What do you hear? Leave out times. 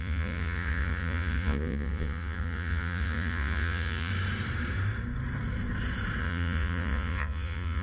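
Demolition derby car's engine running loud and steady, heard from inside the car, with a few sharp knocks.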